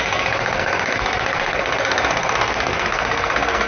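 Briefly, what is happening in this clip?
Road-works machinery, a jackhammer-like breaker, hammering rapidly.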